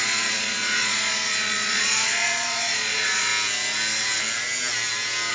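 Angle grinder with a cutting disc slicing through sheet steel, a loud steady whine over a hissing grind, the pitch wavering a little as the disc is worked along the cut.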